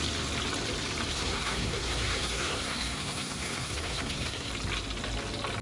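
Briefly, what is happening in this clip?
Breaded calamari deep-frying in a pot of hot oil: a dense, steady sizzle, with a few sharp knocks.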